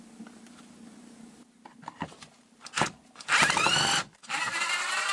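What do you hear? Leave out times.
DCA ADPB280 cordless impact wrench's motor test-run free from a separate battery in short trigger pulls.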